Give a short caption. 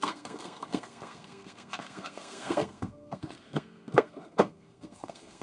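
Cardboard packaging being handled: a plain cardboard inner box rubbing and sliding out of its printed card sleeve, with scattered light knocks of the box on the desk.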